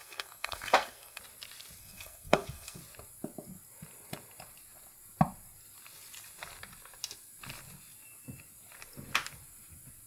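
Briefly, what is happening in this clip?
Light handling noise at a watch bench: scattered small clicks and taps of tweezers and gloved fingers on a pocket watch dial and movement.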